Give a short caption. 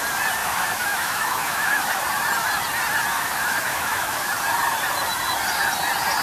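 A large flock of geese honking continuously, many overlapping calls at once.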